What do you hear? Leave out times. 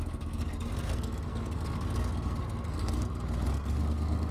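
A 1980 Chevrolet grain truck's gasoline V8 engine running, its note shifting a couple of times as the truck pulls away.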